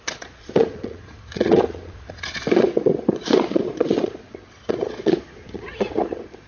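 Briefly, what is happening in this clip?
Manure rake and scoop knocking and scraping on frosty ground while a paddock is poo-picked: many short, irregular thunks and scrapes.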